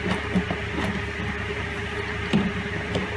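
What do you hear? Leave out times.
Handling noise: a few soft knocks and rubs as the wooden top plate of a small computer rig is gripped and tilted while cables are fed through it.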